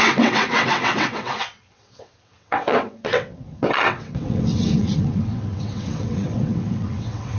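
Fine-toothed backsaw cutting a fret slot in a wooden fretboard blank, with rapid back-and-forth strokes that stop about one and a half seconds in. After a short pause come three short rubbing sounds, then a faint low hum.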